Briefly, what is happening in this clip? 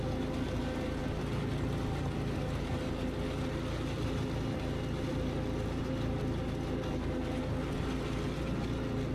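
Ride-on power dethatcher's small engine running steadily under load, its spinning rake tearing dead thatch out of the lawn as it is driven along.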